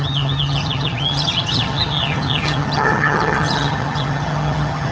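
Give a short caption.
Outdoor ambience of a bird chirping in a quick run of high, rapidly sweeping notes, over a low steady hum.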